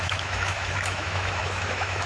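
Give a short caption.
A steady outdoor hiss with a few faint, short clicks of chopsticks against plastic food trays during eating.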